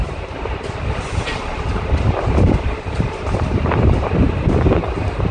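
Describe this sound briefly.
Wind buffeting the microphone: an irregular low rumble with uneven gusty surges, and no steady tone.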